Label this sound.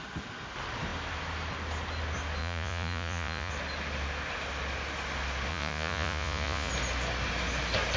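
steam train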